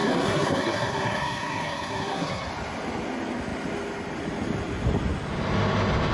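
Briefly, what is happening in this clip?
John Deere 9510R articulated tractor's 510 hp diesel engine running under load while its dozer blade pushes and packs corn silage.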